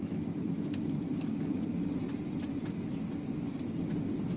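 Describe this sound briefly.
Cabin noise inside a Boeing 737-800 landing: a steady low rush of its CFM56 jet engines and the airflow.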